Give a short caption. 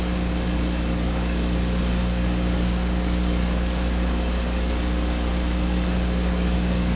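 Steady low electrical hum with an even hiss over it and no sound from the game itself.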